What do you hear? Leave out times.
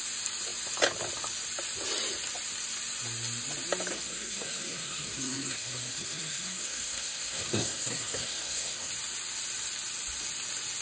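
Pork, bean sprouts and cabbage sizzling steadily in a frying pan.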